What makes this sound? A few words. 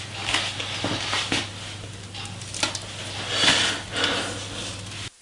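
handling noise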